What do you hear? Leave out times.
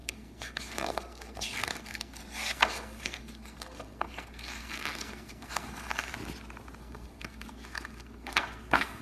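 Pages of a hardcover picture book being handled and turned.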